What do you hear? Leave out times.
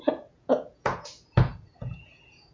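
A series of short clicks and knocks as a felt-tip marker is handled, capped and set down on a wooden table.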